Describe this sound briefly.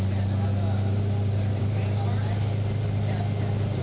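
Cummins B Gas Plus natural-gas engine and Allison automatic transmission of a 2007 Eldorado National EZ Rider II transit bus, heard from inside the cabin as the bus gets under way.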